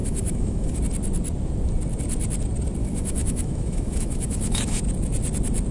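High-pitched insect chirping in short pulsed trains that repeat about once a second, over a steady low rumble, with a few faint clicks.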